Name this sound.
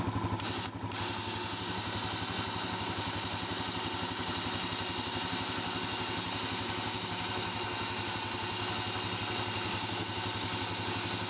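winch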